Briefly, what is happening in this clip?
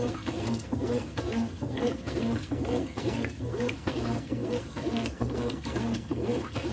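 Consul 13 kg top-loading washing machine agitating a full tub of laundry on agitation level 1.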